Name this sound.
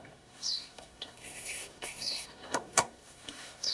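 cordless drill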